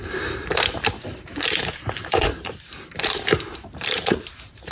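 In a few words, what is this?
ratchet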